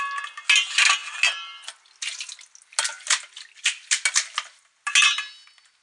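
Irregular metallic clatter from a stainless steel bowl and colander as raw frog pieces are handled in them: about a dozen sharp knocks, several leaving a short metallic ring. The loudest knock comes near the end, and then the clatter stops.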